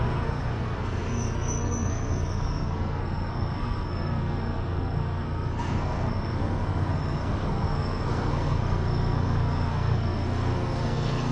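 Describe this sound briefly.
Daegu Metro Line 3 straddle-beam monorail train pulling into an elevated station and stopping at the platform.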